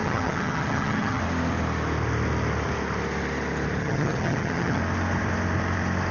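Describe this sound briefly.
Outboard motor of a small motorboat running under way.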